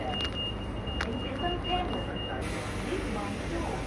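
Steady low rumble inside a light rail car standing at a platform with its doors open. A thin, steady high tone stops about two and a half seconds in, as a hiss comes in. Faint voices sound now and then.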